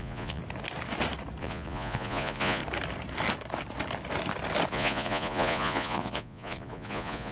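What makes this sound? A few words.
plastic packaging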